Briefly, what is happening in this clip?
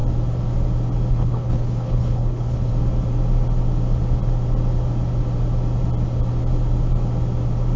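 Steady low hum with a constant hiss, unchanging throughout: background noise of the call recording, with no other sound.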